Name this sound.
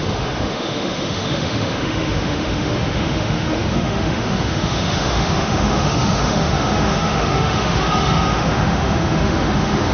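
aircraft noise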